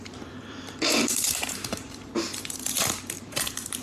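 A trading-card pack wrapper being handled and torn open, crinkling with sharp clicks and crackles, the first group about a second in and more around two and a half and three seconds.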